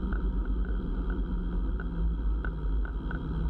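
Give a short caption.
Wind rushing over the microphone of a handlebar-mounted camera as a bicycle rolls along a concrete road, with a steady run of light ticks.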